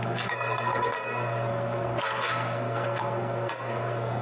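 Metal clinks and taps as a coilover shock's lower end is fitted onto its axle mount bracket with a bolt: a cluster of clicks in the first second, one ringing briefly, then a few single clinks. A steady low hum runs underneath.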